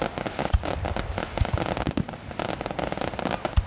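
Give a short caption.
Aerial fireworks bursting.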